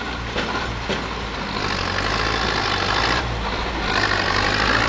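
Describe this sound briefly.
Farm tractor diesel engine running under load while driving through deep mud.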